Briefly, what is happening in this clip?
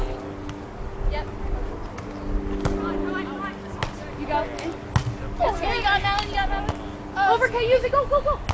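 Volleyball being struck by hand during a beach volleyball rally: a few sharp slaps.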